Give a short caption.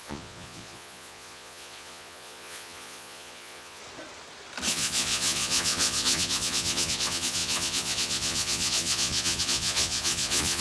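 Sandpaper rubbed by hand over a varnished, carved wooden cabinet panel to strip the varnish.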